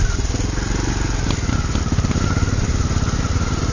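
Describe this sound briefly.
Trials motorcycle engine running under load at low, changing revs while riding a rough, rocky trail.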